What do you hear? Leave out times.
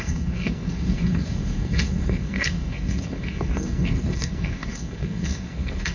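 A person biting into and chewing a mouthful of sub sandwich: faint, irregular soft crunches and wet mouth clicks over a low steady hum.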